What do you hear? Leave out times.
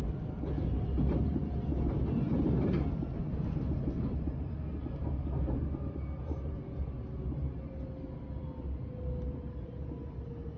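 Running noise inside a JR Shikoku 8000 series express car: wheels rumbling on the rails.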